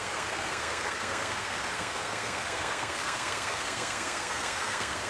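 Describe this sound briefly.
A small stream spilling over rocks in a little cascade, a steady rushing of water.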